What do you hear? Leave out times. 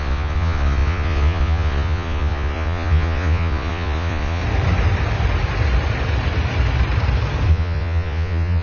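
Diesel tractor engines running steadily on the move, heard from on board a tractor in a column of tractors, with a continuous deep rumble.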